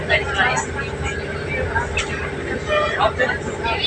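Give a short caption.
Passenger train running, heard from inside the carriage: a steady low rumble with a constant hum, and passengers talking over it.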